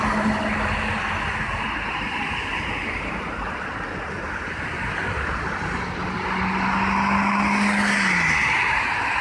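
Road traffic passing on a busy multi-lane street. A tractor-trailer goes by at the start, and another vehicle swells past about seven seconds in, its hum falling in pitch as it passes.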